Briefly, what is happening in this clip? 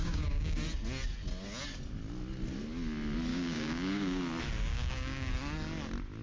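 Enduro dirt bike engines revving hard, their pitch swinging rapidly up and down as the throttle is worked on and off. Several bikes are heard in turn.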